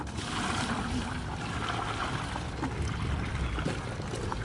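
Water pouring and splashing out of a tipped wet/dry shop vac tank onto gravel as the full tank is emptied.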